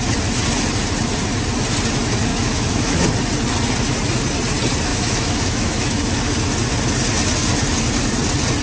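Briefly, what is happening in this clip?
Swaraj tractor's diesel engine running steadily, driving a multicrop thresher that is threshing soybean, with the drum and shaking sieves adding a constant clatter and rush.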